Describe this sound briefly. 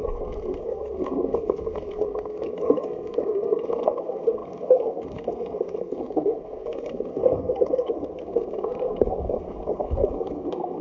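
Muffled underwater sound through a camera's waterproof housing: steady bubbling and water movement, dull and cut off above the midrange, with a faint steady low hum and a few low thuds.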